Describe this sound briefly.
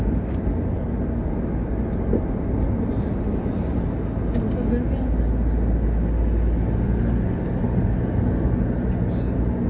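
Steady low road and engine noise of a moving car, heard from inside the cabin.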